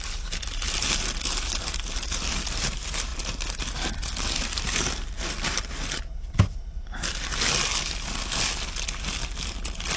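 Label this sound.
packaging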